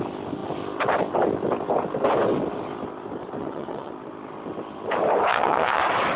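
Wind buffeting the microphone on a moving motorcycle, with the engine running underneath. The rushing noise eases off in the middle and surges back about five seconds in.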